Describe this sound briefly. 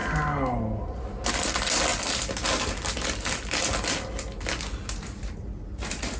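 Close crackling and crunching of snack eating.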